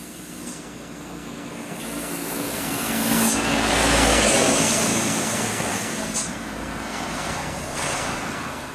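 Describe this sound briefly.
A large coach's diesel engine works at low speed as the bus manoeuvres forward and back around a tight hairpin bend.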